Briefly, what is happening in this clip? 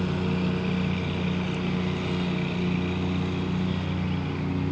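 Steady engine hum of commercial mowers running as they cut a large lawn, one of them a Wright 72-inch autonomous mower.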